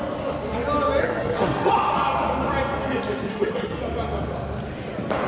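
Men's voices talking in a large indoor hall, with a few short, sharp knocks of cricket balls being hit and landing in the practice nets.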